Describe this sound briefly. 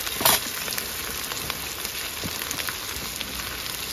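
Salmon and asparagus tips sizzling in a frying pan on a Jetboil gas stove.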